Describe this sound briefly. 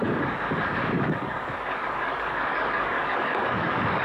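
A tram running.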